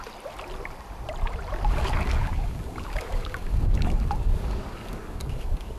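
Shallow seawater sloshing and swishing around wading legs and a dip net being eased through it, with wind rumbling on the microphone.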